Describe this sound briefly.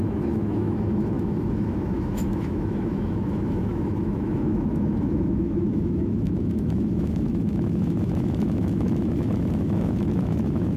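Boeing 737-800's CFM56-7B jet engines at high thrust heard from inside the cabin during the takeoff roll: a loud, steady low rumble.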